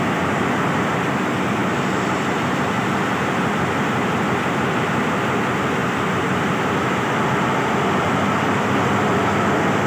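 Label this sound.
train horn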